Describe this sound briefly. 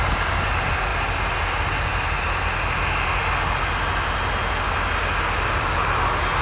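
CSX diesel freight locomotives running with a train at low speed.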